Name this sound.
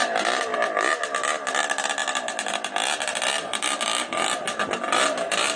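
motorcycle engine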